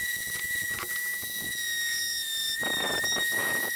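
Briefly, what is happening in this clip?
Electric random orbital sander running with a steady high whine while sanding the edges of an aspen panel.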